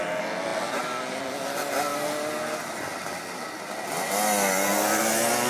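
Engines of small vintage motorcycles running as the bikes ride past one after another; about four seconds in, one comes close and gets louder, its pitch bending up and down.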